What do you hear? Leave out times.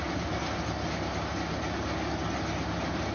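Luzhong LZ504B 50 hp diesel tractor running steadily while driving a PTO-powered green mini round baler, a continuous, even mechanical running noise from the engine and baler together.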